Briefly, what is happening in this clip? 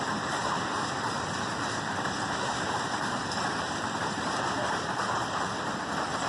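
PKP Cargo ET22 electric freight locomotives standing with their on-board machinery running: a steady, even running noise.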